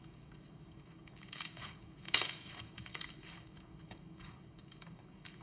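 Thick slime being kneaded and stretched by hand on a flat mat, giving a few short crackles and sticky sounds, the loudest about two seconds in, then a few faint clicks.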